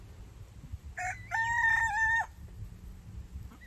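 A rooster crowing once: a single crow of a little over a second, starting about a second in.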